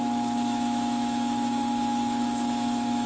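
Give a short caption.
A steady electrical hum with a few faint clicks and light scraping as hands dig through loose sandy substrate in a plastic tub while searching for eggs.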